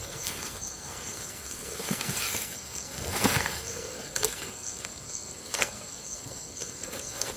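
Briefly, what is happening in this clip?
A steady, high insect chorus of crickets chirring with an even, rapid pulse.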